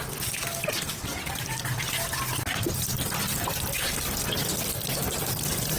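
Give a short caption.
Water from a hose splashing onto a soaked plush toy, with irregular drips and trickles as the toy is rinsed and squeezed.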